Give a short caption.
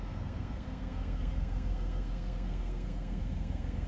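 Diesel train engine running steadily with a heavy low rumble.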